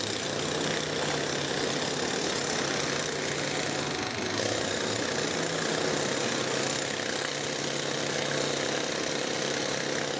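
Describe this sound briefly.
Doosan crawler excavator's diesel engine running under hydraulic load, its note stepping up and down again and again as the boom and bucket dig and swing soil into a dump truck.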